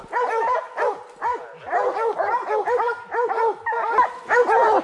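A pack of bear hounds barking treed, several dogs at once in rapid overlapping barks: the sign that the bear is up the tree.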